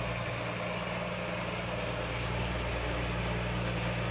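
A fishing boat's engine running steadily with a low, even hum.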